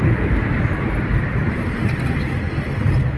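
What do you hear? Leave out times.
Steady car cabin noise while driving: engine and tyre-on-road rumble heard from inside the car.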